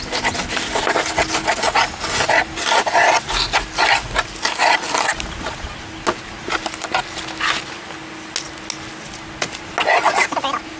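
A knife cutting through bluefish on a plastic cutting board, with scraping strokes and small knocks for the first half, then a few scattered sharp clicks and a short flurry of scraping near the end.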